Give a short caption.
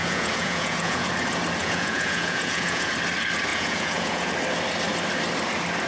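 Amtrak passenger train behind a GE Genesis P42DC diesel locomotive pulling away, its stainless-steel cars clattering over the rail joints.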